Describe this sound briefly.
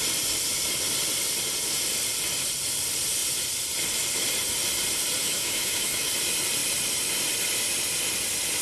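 Air plasma cutter cutting through 10 mm thick steel plate: the loud, steady hiss of the compressed-air plasma arc, unbroken while the torch travels along the cut.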